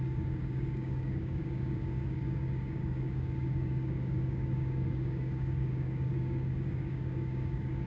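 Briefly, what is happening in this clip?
Steady cabin noise inside a Boeing 787-8 taxiing with its engines at idle: a low drone with a fainter steady whine above it.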